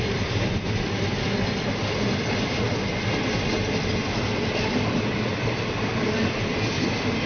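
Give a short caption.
Long freight train's wagons rolling across a rail bridge.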